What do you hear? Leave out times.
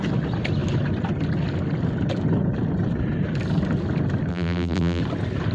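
Steady low rumble and hiss of a small fishing boat at sea.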